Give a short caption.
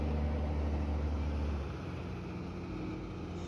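Heavy diesel truck engine running close by as a long flatbed truck drives past.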